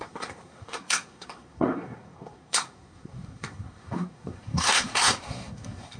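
Several sharp metallic clacks of an AK-101 5.56 mm rifle being handled, the loudest a quick pair about four and a half seconds in.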